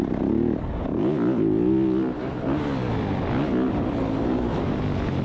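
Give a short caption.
A 2024 Yamaha YZ450F's 450 cc single-cylinder four-stroke engine at full race pace, heard close up from on board. The revs climb and drop again and again as the throttle opens and closes through the track's turns and jumps.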